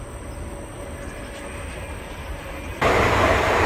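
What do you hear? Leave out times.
Passing trains running on the track.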